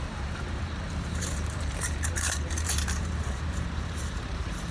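Truck's diesel engine running with a steady low drone that fades out shortly before the end. A brief cluster of light metallic clinks sounds about two to three seconds in.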